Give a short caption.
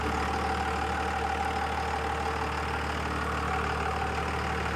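Cummins turbo-diesel engine in a Dodge Ram pickup running with a low, steady note.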